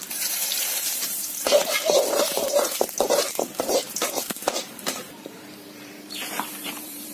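Whole spices (cinnamon, cloves, cardamom) sizzling in hot oil in a kadai. In the middle stretch a metal slotted spatula scrapes and clinks against the pan as they are stirred and fried.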